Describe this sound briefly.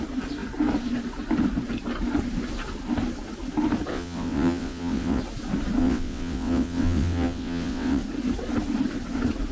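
Horse chewing hay close up: a steady run of crunching bites and grinding, with the dry rustle of hay being pulled from the feeder.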